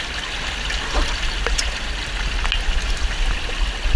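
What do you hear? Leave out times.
A shallow, rocky creek running steadily close by, a continuous hiss of water over stones.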